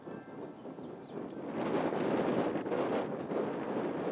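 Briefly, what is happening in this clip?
Wind buffeting the microphone.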